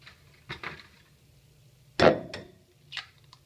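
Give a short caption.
Two eggs cracked and opened into a glass bowl of sliced strawberries.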